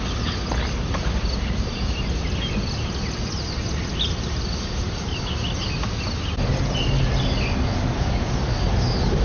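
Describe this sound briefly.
Outdoor ambience.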